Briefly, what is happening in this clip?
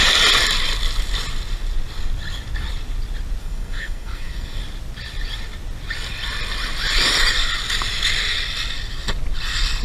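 Brushless-powered 1/10 RC truck (ARRMA Typhon 6S BLX based) running on gravel.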